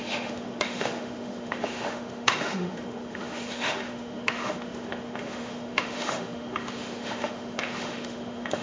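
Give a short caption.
Wooden chopsticks stirring chicken wings through a wet flour-and-egg batter in a plastic bowl, with irregular clicks and knocks as the chopsticks strike the bowl and each other.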